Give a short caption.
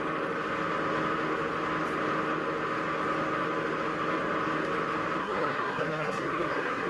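Electric motor of a stainless-steel paddle mixer running steadily: a constant hum made of several steady tones, with no change in speed, as the paddle churns cut squid.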